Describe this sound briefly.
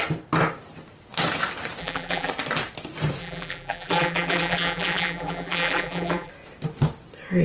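A deck of tarot cards shuffled by hand, the cards rustling and clicking against each other in a string of short bursts with brief pauses between them.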